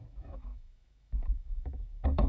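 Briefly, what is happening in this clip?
Handling noise from a small folding display screen's framed panels being folded together, lifted and set down on a tabletop: repeated knocks and clicks with stretches of scraping.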